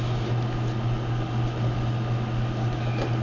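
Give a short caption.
Steady low hum, with a few faint clicks and rustles.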